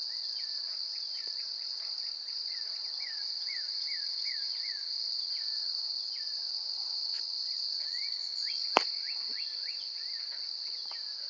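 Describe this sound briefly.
Outdoor insect chorus, crickets chirping in a steady high-pitched trill. Runs of short rising chirps come in now and then, and there are a few crackly clicks and two sharp clicks.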